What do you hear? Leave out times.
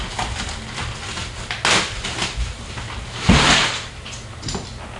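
A box of Upper Deck hockey card packs being opened by hand: crinkling wrappers, cardboard and cards handled in an irregular run of short rustles, crackles and taps.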